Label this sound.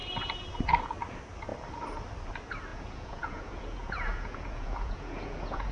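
bird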